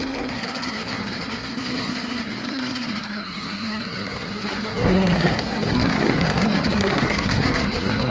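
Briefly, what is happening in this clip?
SK450 quadcopter's electric motors and propellers in flight, heard from the onboard camera.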